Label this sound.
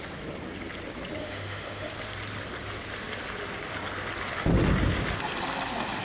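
fountain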